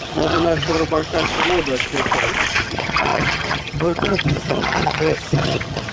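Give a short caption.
A man's voice talking quietly some distance off, with a few short knocks and splashes from someone wading in shallow water and handling a small boat.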